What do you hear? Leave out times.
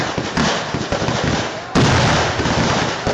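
Temple-festival fireworks display.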